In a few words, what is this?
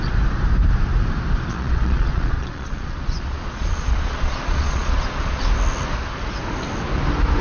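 insect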